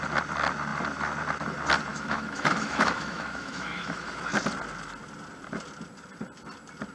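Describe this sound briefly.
Rally car's engine running, heard inside the bare, roll-caged cabin, with scattered clicks and knocks of cabin rattles.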